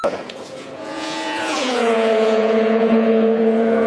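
A race car's engine growing louder as it approaches at speed, its note dropping in pitch as it passes about two seconds in, then holding steady.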